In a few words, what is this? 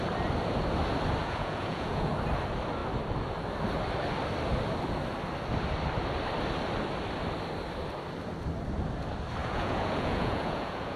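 wind and surf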